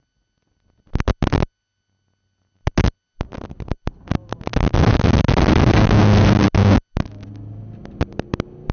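Onboard audio from a Ginetta G40 race car cutting in and out: a second of dead silence, then short bursts of harsh distorted noise, loudest from about five to seven seconds in, with the engine note under it. Near the end the noise drops back and the engine note rises slowly as the car speeds up.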